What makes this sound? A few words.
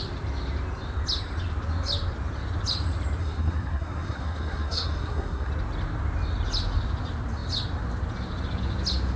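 bird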